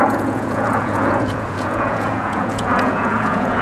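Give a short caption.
Aircraft flying overhead: a steady engine drone.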